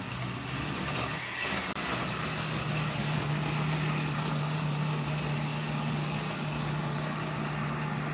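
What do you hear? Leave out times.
Countertop electric blender running steadily, blending a thick mixture of ginger, garlic and spices.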